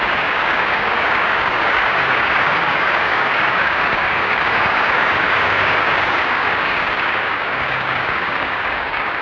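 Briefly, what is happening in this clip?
Audience applauding, swelling in at once, holding steady.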